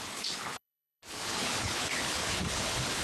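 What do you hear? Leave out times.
Steady rain falling on plants and a wet paved floor, an even hiss.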